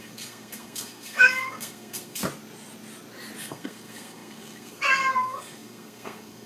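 A cat meowing twice, two short calls about three and a half seconds apart, with a few faint clicks or taps between them.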